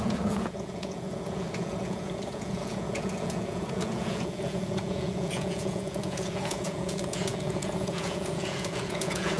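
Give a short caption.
Wood stove converted to a rocket stove with a length of pipe, its fire burning with a steady low drone and scattered crackles and pops.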